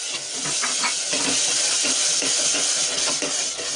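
Ground tomato purée sizzling loudly in hot oil and fried onions in an aluminium pressure cooker as it is stirred, with short clicks of the spoon against the pot. The hiss builds about a second in.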